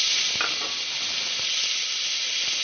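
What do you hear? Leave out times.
Sliced onions sizzling in hot mustard oil in an aluminium pressure cooker.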